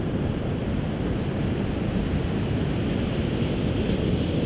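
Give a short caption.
Ocean surf breaking on a sandy beach, with wind buffeting the microphone.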